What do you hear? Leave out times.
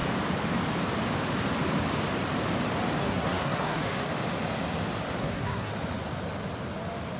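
Ocean surf breaking and washing up a sandy beach.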